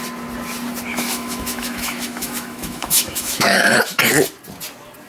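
A child coughing twice in quick succession, close to the microphone, about three and a half seconds in. A faint steady hum runs underneath until about two and a half seconds in.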